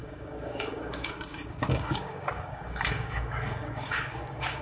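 Scattered light clicks and taps of tools and parts being handled during work on a power supply unit, with a sharper knock about two seconds in.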